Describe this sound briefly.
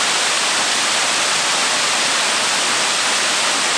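Waterfall pouring onto rocks: a steady, even rush of falling water, more hiss than rumble.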